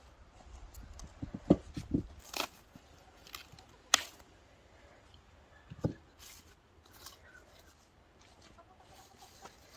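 A roll of kitchen wrap being unrolled and torn, with rustling and a few sharp knocks against the table, and short clucks from chickens.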